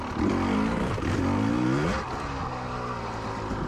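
2020 Husqvarna TE300i, a fuel-injected 300 cc two-stroke single, revving hard as it rides over a log obstacle. It gives a short blip about half a second in, then a long climb in pitch that breaks off at about two seconds, then runs lower and steadier.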